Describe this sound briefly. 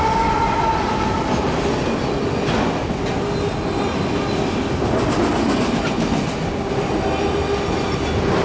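Freight train's autorack and flatcar cars rolling past at speed: a steady rumble with the clickety-clack of the wheels on the rails.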